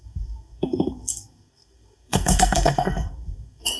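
Typing on a computer keyboard in two bursts: a few scattered keystrokes, a short pause, then a quick run of clicks a little past halfway.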